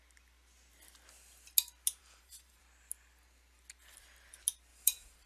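A handful of short, sharp light clicks and taps, about five spread irregularly over the few seconds, the loudest about two seconds in and near the end, over quiet room tone.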